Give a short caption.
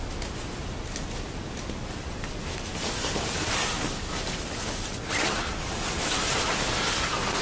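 Scissors snipping through the nylon shell and seam of a quilted down jacket to cut off its hood, with rustling of the padded fabric between snips.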